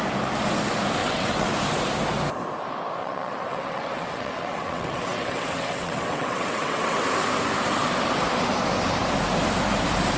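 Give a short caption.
Steady motorway traffic noise: the tyre rush and engine hum of passing trucks and cars.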